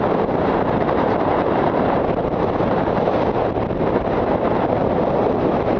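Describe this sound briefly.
Steady wind rushing over the camera microphone as a skydiver descends under an open parachute canopy.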